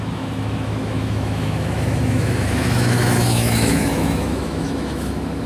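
A motor vehicle's engine hum growing louder as it approaches and passes close by. It peaks with a rush of tyre and air noise a little under three and a half seconds in, then fades away.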